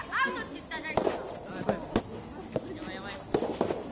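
Soft tennis rally: the hollow rubber ball struck by rackets and bouncing on the hard court, four sharp pops about a second apart, with brief voices in the background.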